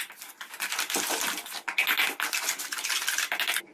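Metal spoon scraping and clicking against a stainless steel bowl while stirring spices into yogurt to make a paste: a rapid, irregular run of small clicks that stops just before the end.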